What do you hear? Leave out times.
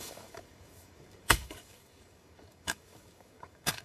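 A blade chopping.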